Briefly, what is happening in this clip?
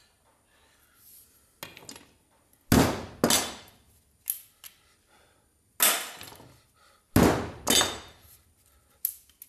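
Hammer blows on scrap copper.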